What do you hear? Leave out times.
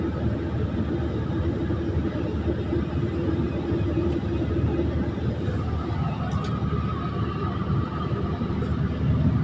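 Excavator's diesel engine running steadily, heard from inside the operator's cab.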